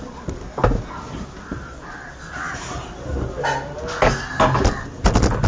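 Crows cawing, harsh calls repeating through the first half, followed from about three and a half seconds in by a run of sharp knocks and clicks from handling the PC case and camera.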